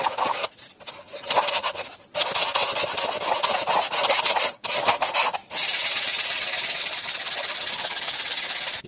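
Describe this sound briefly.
Sandpaper rubbed by hand along the edges of a small wooden box.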